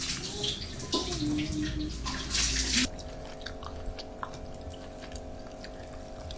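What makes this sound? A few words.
water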